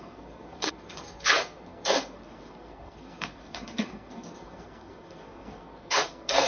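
Brown packing tape being pulled off the roll in short, sharp rips, about nine of them, some in quick pairs, as a wrapped bundle is taped shut.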